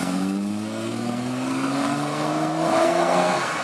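Ferrari 275 GTB's V12 engine accelerating away, its pitch climbing steadily for about three and a half seconds, then dropping near the end.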